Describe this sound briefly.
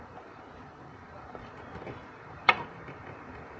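Small plastic clicks and handling rubs as a smartphone holder is fitted onto a mini tripod's ball head.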